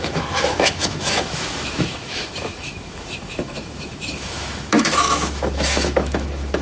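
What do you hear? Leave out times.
Hands pulling and tucking a light pod's wiring harness into place around its bracket and the body panels: irregular rubbing and scraping with many small clicks of cable and fingers against plastic and painted metal.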